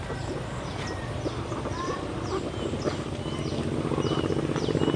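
Birds calling repeatedly with short, high chirps that sweep downward. From about three and a half seconds in, a low, rapidly pulsing sound grows louder underneath them.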